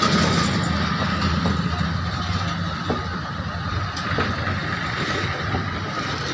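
A steady low mechanical hum, as of an engine or motor running, with a few faint knocks.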